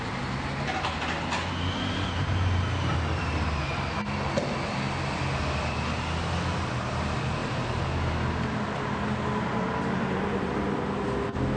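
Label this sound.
car engine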